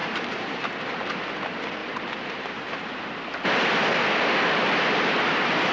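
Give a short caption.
The rumble of a large explosion dying away.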